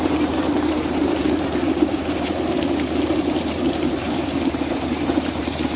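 Fountain jets spraying and splashing water: a steady rushing noise with a faint low hum underneath.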